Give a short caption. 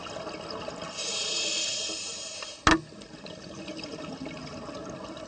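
Scuba diver breathing through a regulator underwater.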